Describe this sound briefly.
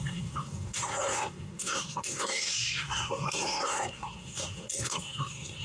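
Metal spatula scraping and knocking against a metal kadai while stirring a wet curry: repeated short clatters, with a few longer scrapes.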